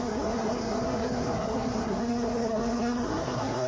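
Brushless motors and propellers of a 250-size FPV racing quadcopter whining steadily in flight, the pitch wavering slightly with throttle, over a rush of propeller wash, as picked up by the camera on the quad.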